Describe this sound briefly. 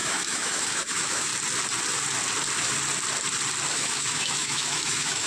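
Heavy rain falling steadily as a continuous hiss.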